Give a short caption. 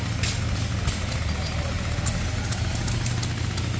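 An engine running steadily at idle, a low even drone, with scattered light clicks over it.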